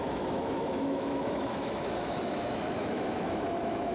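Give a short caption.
BART train pulling out of a station platform and moving away.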